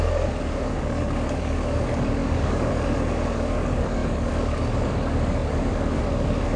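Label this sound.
motorcycle engine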